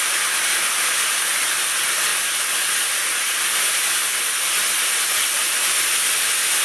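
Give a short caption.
Steady hiss of a machining centre as a NACHI starting drill, spinning at 2000 rpm, cuts V-grooves into a metal block.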